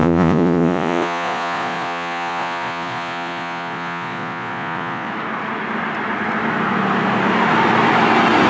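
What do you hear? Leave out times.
Road traffic on a town street.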